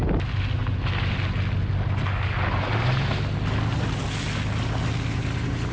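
A truck driving through a muddy puddle: a steady engine and road drone with water spraying and hissing off the front tyre. The engine pitch rises slightly about two and a half seconds in.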